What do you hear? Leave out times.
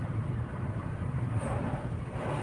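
Steady low road and engine rumble of a car driving at highway speed, heard from inside the cabin.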